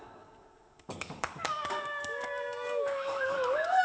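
Scattered hand claps from a single listener, starting about a second in, with a long high held tone over them that bends in pitch near the end.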